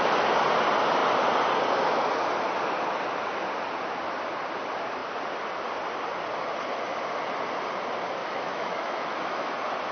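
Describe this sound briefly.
Fast-flowing river water rushing over rapids and a weir, a steady, heavy rush of white water.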